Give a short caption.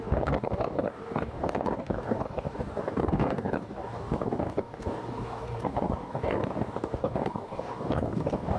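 Vintage trolley car running fast on the rail line, heard through the open front window: wheels clattering on the rails and wind rushing past.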